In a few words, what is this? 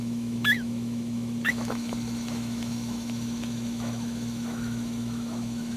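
puppy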